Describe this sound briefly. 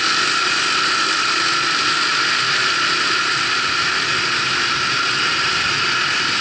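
Motorcycle engine running at a steady cruising pace, heard from on the moving bike, with a constant high whine and wind and road noise.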